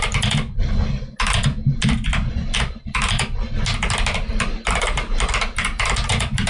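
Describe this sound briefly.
Fast typing on a YMDK Wings Alice-layout mechanical keyboard with Akko Jelly Black linear switches and Akko Neon keycaps: a quick, continuous clatter of keystrokes with a few short breaks.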